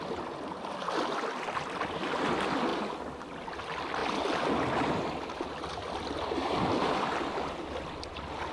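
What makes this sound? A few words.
lake waves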